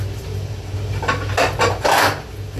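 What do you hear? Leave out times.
A ceramic plate and utensils clattering and scraping on a kitchen counter.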